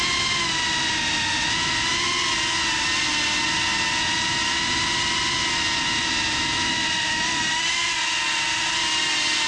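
FPV quadcopter's brushless motors and propellers whining with a steady pitch that dips and shifts slightly with throttle changes near the start and near the end, over a rush of wind noise.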